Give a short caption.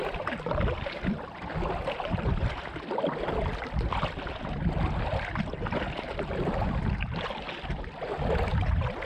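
Kayak paddle strokes splashing and choppy water slapping against a plastic sit-on-top kayak's hull, with wind buffeting the microphone in irregular low rumbles.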